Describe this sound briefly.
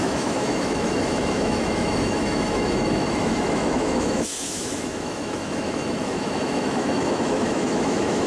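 A mixed freight train's cars (tank cars, covered hoppers and boxcars) rolling steadily past, their wheels rumbling and rattling over the rails with thin, steady high squealing tones.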